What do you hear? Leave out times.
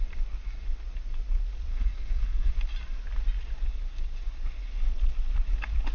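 Mountain bike riding over dirt singletrack: a heavy, steady wind rumble on the microphone.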